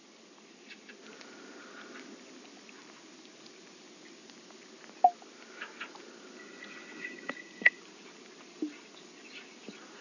Kanaleneiland, Utrecht, The Netherlands - hydrophones & work
Hydrophones in canal + stereo microphone
12 March, 13:30